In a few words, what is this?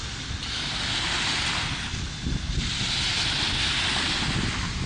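waves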